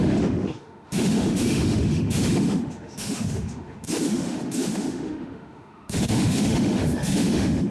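Ground-level fireworks going off in rapid strings of crackling bangs, four loud volleys with brief pauses between them.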